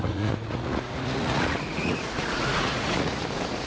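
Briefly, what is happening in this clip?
Motorcycle riding at speed.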